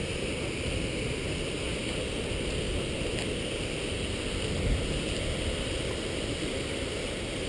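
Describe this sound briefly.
Steady, even rushing roar of Skógafoss, a high waterfall plunging onto its plunge pool.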